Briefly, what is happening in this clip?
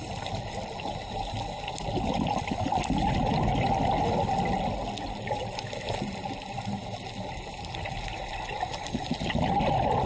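Scuba diver's exhaled bubbles from the regulator, heard underwater.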